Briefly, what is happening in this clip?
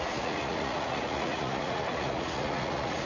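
A long container freight train hauled by a JR Freight EF210 electric locomotive rolls past, its wheels clacking over the rail joints.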